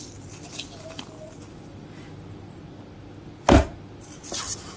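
Soft rustling of nitrile-gloved hands handling a smartphone, then a single sharp knock about three and a half seconds in as the phone is set down on its cardboard box, followed by light rustling.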